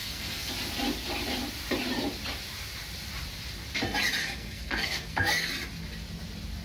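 Steady sizzling of frying in a wok, broken by several short scrapes and clatters of a utensil against cookware. The scrapes are loudest and come closest together between about four and six seconds in.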